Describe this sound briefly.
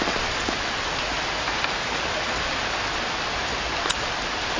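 Steady rushing hiss, rain-like.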